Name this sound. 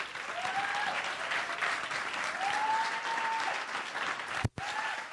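applause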